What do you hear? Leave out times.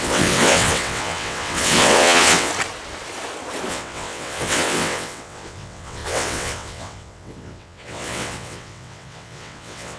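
Canoe running down a stream riffle: water rushing and splashing against the hull and paddle.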